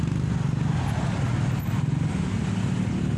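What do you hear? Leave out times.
Street traffic noise of cars, vans and trucks with engines running in slow, congested city traffic.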